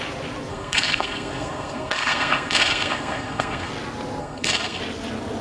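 Amey "Skan" firework battery firing single shots: four sharp bangs at uneven intervals, each with a short echoing tail.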